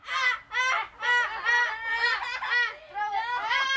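Child laughing loudly in repeated high-pitched bursts, about two or three a second.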